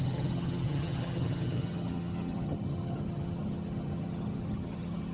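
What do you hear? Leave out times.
MGA sports car's four-cylinder engine running under load on a steep climb, heard from the open cockpit.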